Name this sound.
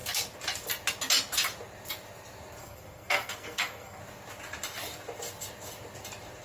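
network cable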